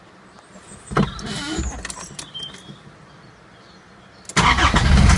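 A few small clicks and rattles about a second in, then after a quiet pause the Nissan TD27 ETi 2.7-litre four-cylinder turbo diesel cranks briefly and starts near the end, running at idle with a low, even rhythm.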